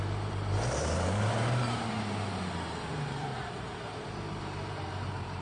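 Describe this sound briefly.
International 955 tractor's diesel engine running steadily.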